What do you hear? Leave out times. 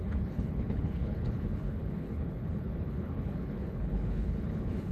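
Road noise inside a moving car's cabin: a steady low rumble of engine and tyres, with a few short swells of noise.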